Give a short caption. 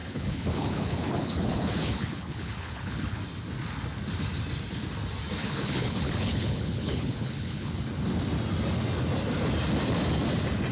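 Double-stack intermodal freight train of container well cars rolling past at close range, its steel wheels rumbling and clacking steadily on the rails.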